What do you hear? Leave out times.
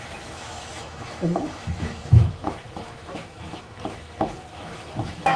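Mutton pieces in a spiced onion-tomato masala sizzling as they fry in a non-stick pan, with a wooden spatula stirring and knocking against the pan in scattered taps and scrapes.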